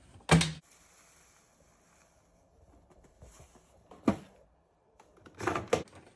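Front-loading washing machine door swung shut with a loud thud about half a second in. A sharp click a few seconds later, then the plastic detergent drawer is pushed shut with a double knock near the end.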